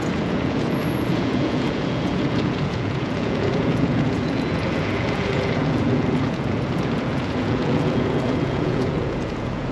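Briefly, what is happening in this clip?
A train running on nearby tracks.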